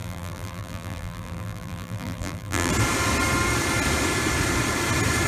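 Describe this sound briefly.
Tractor and large square baler running steadily while baling hay, a continuous low machinery hum.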